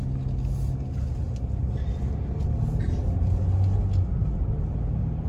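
Steady low rumble of a car's engine and tyres heard from inside the cabin while driving.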